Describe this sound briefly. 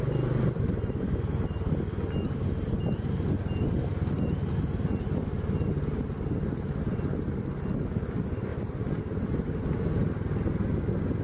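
Small motorcycles riding at a steady pace, their engines running evenly under road and wind noise.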